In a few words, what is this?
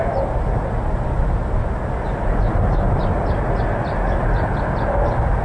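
bird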